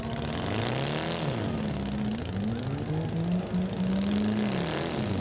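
Several four-cylinder demolition derby car engines revving, their pitches rising and falling and overlapping as the cars push and manoeuvre on the dirt.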